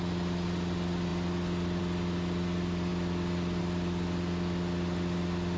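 Cessna 172's piston engine and propeller droning at a steady pitch while climbing.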